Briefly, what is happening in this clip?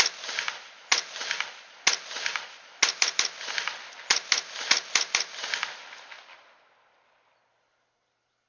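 Rifle shots from an AR-style rifle with an 18-inch .223 Wylde barrel.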